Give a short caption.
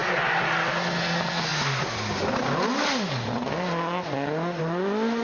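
Ford Escort Mk1 rally car's engine revving hard on a gravel stage, its pitch climbing and falling again and again through gear changes.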